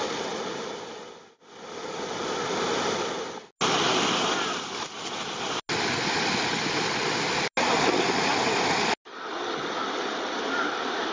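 Steady rushing of shallow river water pouring over a weir, broken off abruptly several times where short clips are joined.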